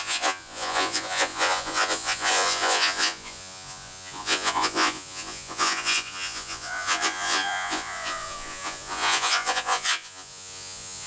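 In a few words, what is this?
water, crab shell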